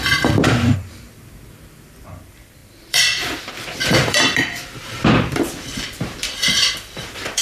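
Plates and cutlery clinking and clattering as dishes are cleared from a dining table, in a few bursts with a short lull about a second in, then a run of clinks.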